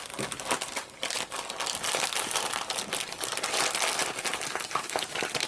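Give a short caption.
Plastic Ziploc bag crinkling continuously as hands squeeze and knead it, mixing fiber plaster powder with water inside.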